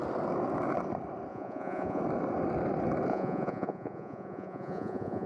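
Hard wheels rolling fast over rough concrete and asphalt: a steady gritty rumble that eases a little about three and a half seconds in.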